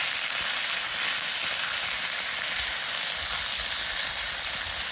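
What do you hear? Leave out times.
Thin beef steaks sizzling steadily in hot oil in a metal frying pan over charcoal, searing to brown on both sides.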